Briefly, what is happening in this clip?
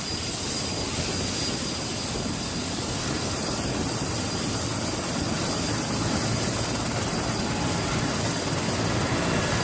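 Erickson S-64 Air-Crane heavy-lift helicopter running, its turbine engines and rotor making a steady rush with a high, steady turbine whine over it.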